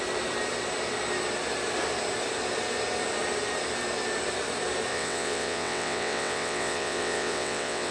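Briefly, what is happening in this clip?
A shop vacuum running steadily, pulling dust through the hose of a long-handled power drywall sander that is sanding popcorn texture off a ceiling. A faint high whine wavers slightly in pitch over the steady rush.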